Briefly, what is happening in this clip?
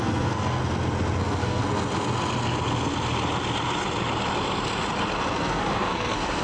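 DXB and DQ class diesel-electric locomotives hauling a coal train, their engines running with a low note that grows steadily louder as they approach. A thin steady whine runs over it for much of the time.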